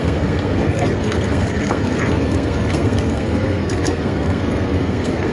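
Water pouring from a plastic bottle into a small metal pan, splashing and trickling steadily.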